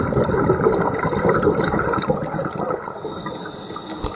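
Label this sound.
scuba bubbles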